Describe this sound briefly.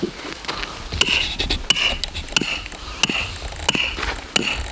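Steps crunching and scuffing on dry, stony hillside ground as a boy hauls a donkey uphill on a rope.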